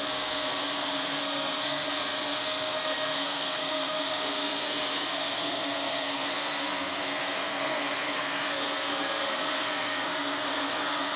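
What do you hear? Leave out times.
Epilog Mini 24 35 W CO2 laser cutter running as it cuts 3 mm wood: a steady drone of moving air with a few steady hums underneath, from the machine's fans and air blowers.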